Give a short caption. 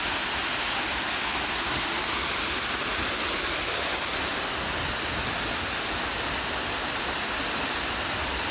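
Steady rushing noise of Tad Yuang waterfall, a tall cascade of falling water.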